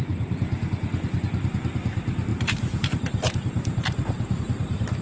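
Motorcycle engine idling with an even, rapid low pulse, about ten beats a second. A few sharp clicks come in the second half.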